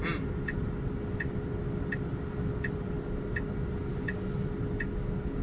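Tesla turn signal ticking steadily, about one tick every three-quarters of a second, signalling a left turn. Under it runs a steady cabin hum and a low rumble.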